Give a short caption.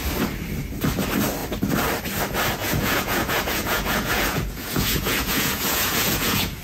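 Hands rubbing and smoothing the sheepskin leather of a Schott Type B3 flight jacket in rapid repeated strokes.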